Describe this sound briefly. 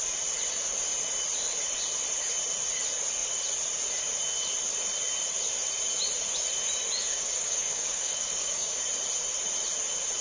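A steady, high-pitched chorus of insects, an even buzz with no breaks.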